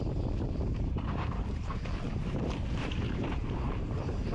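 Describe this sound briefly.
Wind buffeting the microphone of a mountain biker's POV camera during a fast downhill run, with tyres rolling over dirt and a steady scatter of knocks and rattles from the bike over the trail.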